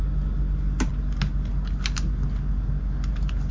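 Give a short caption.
Small irregular clicks and taps of hand tools and parts during the disassembly of a MacBook Pro, over a steady low hum.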